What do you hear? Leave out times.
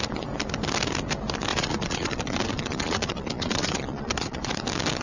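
Aircraft engine running steadily in flight under loud, constant wind buffeting on the microphone.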